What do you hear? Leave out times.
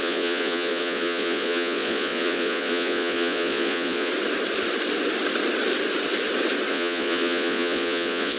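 Recorded rain ambience playing as a steady background: an even hiss of falling rain with faint scattered drop ticks.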